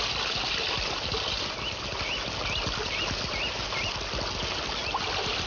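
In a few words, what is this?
water splashing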